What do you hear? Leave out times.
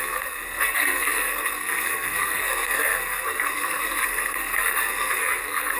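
Water sloshing and gurgling against a plastic whitewater kayak's hull, heard from the waterline half underwater, with a few sharper splashes as the kayak is rolled over and back up.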